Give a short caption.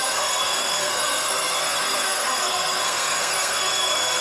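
Handheld electric air pump running steadily while inflating the base of an inflatable chair through its nozzle.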